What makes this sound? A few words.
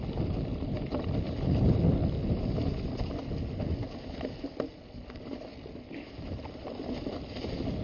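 mountain bike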